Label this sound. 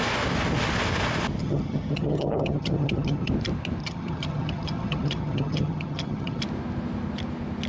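swage tool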